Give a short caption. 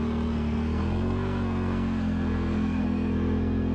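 Can-Am Renegade 800's V-twin engine running steadily at riding speed, heard from on the machine.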